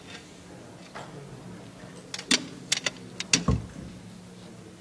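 Scattered sharp clicks and knocks of equipment being handled, bunched together in the middle, the loudest a knock about three and a half seconds in, over a faint steady hum.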